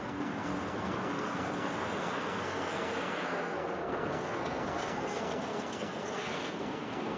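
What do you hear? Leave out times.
Steel wheels of a double-stack intermodal freight train's container well cars rolling past at track speed. There is a steady, loud rumble with a continual clickety-clack over rail joints.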